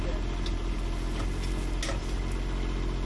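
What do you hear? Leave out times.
Micro digger's diesel engine running steadily close by.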